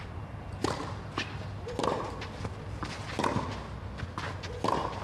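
Tennis serve followed by a rally: four sharp racket-on-ball hits, each a little over a second apart, with fainter ticks between them.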